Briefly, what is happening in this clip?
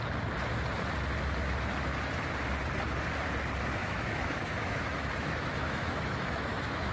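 Many small fountain jets splashing into a shallow pool, a steady rain-like hiss of falling water.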